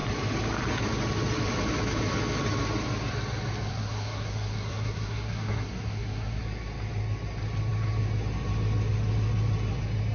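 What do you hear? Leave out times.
Ford F-250 Super Duty pickup's engine idling steadily, a low even hum.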